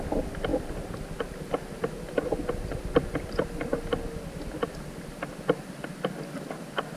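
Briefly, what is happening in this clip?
Underwater ambience.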